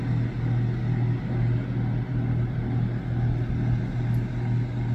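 A steady low mechanical hum, like a fan or motor running, with soft rubbing of a rag wiping boiled linseed oil along a wooden axe handle.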